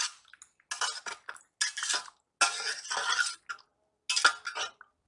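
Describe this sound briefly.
Metal kitchenware clattering: a steel ladle clinking and scraping in an aluminium pot of bitter gourd slices in water, against a steel plate.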